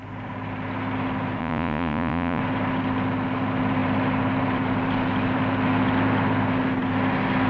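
Massey Ferguson 400 combine harvester running while cutting and threshing a cereal crop: a steady engine and machinery drone. It fades up over about the first second and then holds steady.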